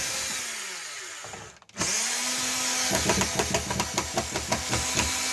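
Cordless drill driving a 3-inch star-drive deck screw into a wooden stud. A first short run winds down, then a longer steady run follows, with rapid even clicking, about five a second, over its second half.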